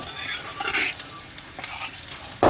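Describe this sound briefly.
A metal spoon stirring coarse flour into beaten egg in a ceramic bowl: a faint crackling scrape with small clicks.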